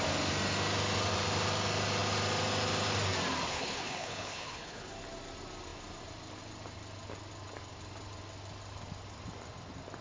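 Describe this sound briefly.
Subaru Impreza WRX STI's turbocharged flat-four boxer engine being revved with no load.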